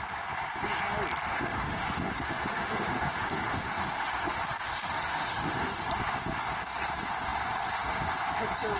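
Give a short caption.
Open-air ambience: a steady hiss with irregular low rumbling from wind on the microphone, and faint distant voices.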